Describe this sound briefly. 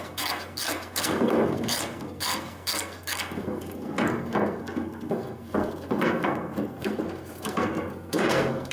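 Ratchet wrench clicking in short strokes as it backs out a tailgate cable bolt, with metal clinks and knocks of the bolt and tailgate parts being handled.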